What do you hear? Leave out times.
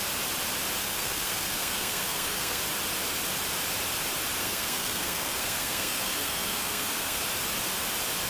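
Steady, loud hiss like static, strongest in the high range, with no other sound standing out.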